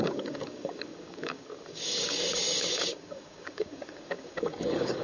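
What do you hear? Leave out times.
Scuba regulator breathing underwater.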